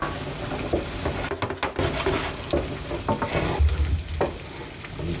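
Beaten eggs sizzling in a nonstick frying pan while a spatula stirs them, with irregular scrapes and knocks of the spatula against the pan.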